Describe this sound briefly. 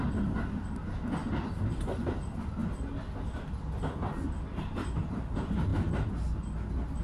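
Electric train running on the rails: a steady low rumble of wheels with irregular clicks and clunks as it crosses points and rail joints.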